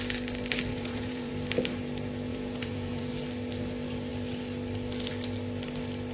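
Egg, milk and flour batter frying in olive oil in a pan: a faint, steady sizzle with scattered small crackles, over a steady low hum.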